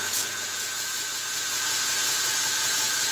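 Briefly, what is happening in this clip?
Electric belt grinder running with its abrasive belt grinding a forged steel spear, a steady hum with a dense grinding hiss.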